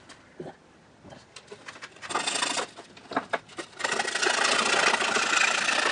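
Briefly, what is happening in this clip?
Fine-toothed X-Acto razor saw cutting across a wooden whirligig blade by hand, in fast back-and-forth strokes.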